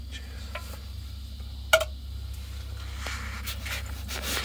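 Handling noise from a phone being moved about inside a fabric ground blind: one sharp click about two seconds in, then rustling of fabric and clothing, over a steady low rumble.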